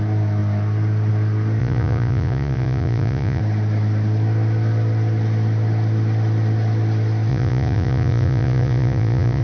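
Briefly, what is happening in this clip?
Outboard motor of an inflatable boat running under way.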